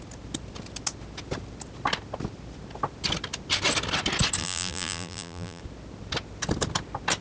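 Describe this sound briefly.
Small plastic LEGO bricks clicking, tapping and rattling on a tabletop as they are sorted and snapped together.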